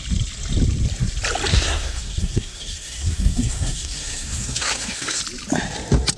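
A hooked fish splashing and thrashing at the water's surface beside the boat as it is reeled in, with two louder splashes.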